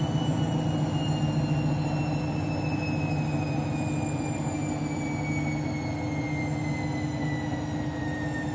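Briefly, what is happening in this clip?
Candy Grand'O Vita washing machine drum spinning down with a badly unbalanced towel load: the motor's whine falls steadily in pitch and the rumble fades.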